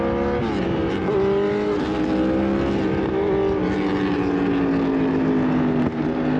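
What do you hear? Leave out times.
Yamaha MT-10's crossplane inline-four engine under way, its revs rising and falling again and again as the bike accelerates and shifts through the gears.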